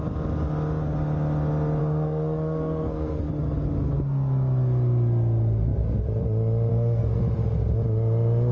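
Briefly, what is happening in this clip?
Exhaust of a 2010 Kawasaki Z1000's inline-four, running through Black Widow race headers and Delkevic slip-on mufflers, on the move: the engine note is deep and toned down to much more manageable.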